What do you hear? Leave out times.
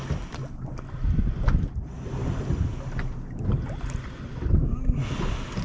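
Wind buffeting the microphone over the sound of open water lapping around a small boat, as an uneven low rumble with a few faint light ticks.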